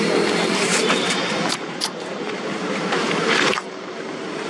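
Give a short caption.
A steady low hum like a motor running, with a few sharp clicks over it.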